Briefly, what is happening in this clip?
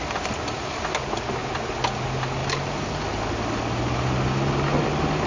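Car cabin noise picked up by a dashcam while driving.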